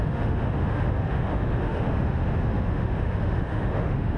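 Steady rush of airflow over a wing-mounted action camera on a light aircraft in flight. It is an even, unbroken noise, heaviest in the low range.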